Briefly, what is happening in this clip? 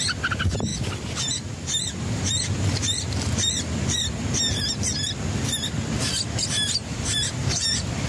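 Songbird nestlings begging.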